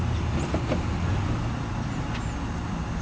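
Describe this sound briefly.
Road traffic in the background.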